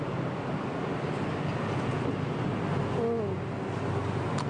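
Steady background noise: a continuous hum and hiss, with a brief voiced sound about three seconds in.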